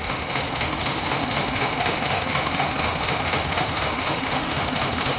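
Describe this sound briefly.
Small homebuilt single-cylinder steam engine (1.87-inch bore, 2-inch stroke) running steadily on steam from its vertical fire-tube boiler, a rapid, even knocking with a steady hiss of steam.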